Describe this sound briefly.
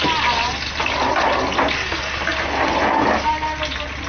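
Fried tilapia pieces sizzling in hot oil in a steel wok, with a metal spatula clicking and scraping against the pan as the pieces are lifted out.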